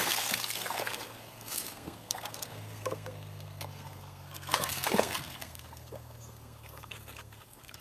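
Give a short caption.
Water splashing and sloshing in uneven surges, with camera handling noise, while a hooked bass is fought on a rod and brought to the boat.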